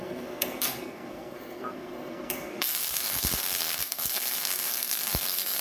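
YesWelder DP200 MIG welder's arc crackling and hissing steadily from about two and a half seconds in, stitch welding thin 18–19 gauge steel body panel with .035 wire on mixed gas, running burning hot. Before the arc strikes there is a steady hum and a few sharp clicks.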